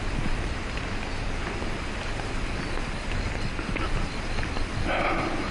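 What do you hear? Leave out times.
Steady night chorus of calling insects, like the ringing of bell crickets.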